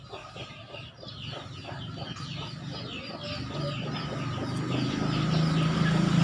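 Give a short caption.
Chickens and junglefowl giving occasional short clucks and calls over a faint, steady chirring background.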